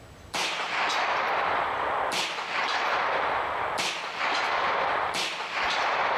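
Four shots from a Ruger 10/22 .22 LR rifle firing 36-grain lead solids, one every second and a half or so, each followed about half a second later by the clang of the bullet striking a steel frying pan downrange, with ringing after each.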